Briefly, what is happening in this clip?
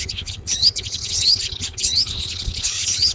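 Bird-lure (pikat) recording of many small songbirds chirping and twittering densely without pause.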